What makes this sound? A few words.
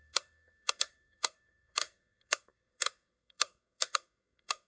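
clicks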